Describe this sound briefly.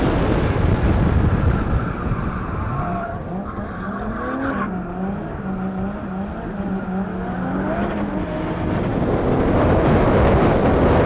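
Onboard sound of a Nissan Silvia S15's swapped-in 2JZ straight-six with a T78 turbo, its revs rising and falling repeatedly as the throttle is worked through drifts.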